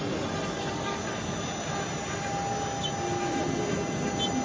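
CNC router spindle running at speed while its cutter cuts out printed sheet along the design outlines: a steady high whine over continuous cutting noise.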